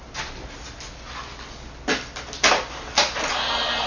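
Clear plastic cutting plates being handled and knocked together, with several sharp clacks, then an electric die-cutting machine's motor starts and runs steadily near the end.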